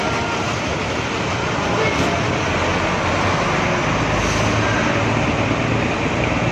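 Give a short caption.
Large diesel bus engine running as the bus pulls past.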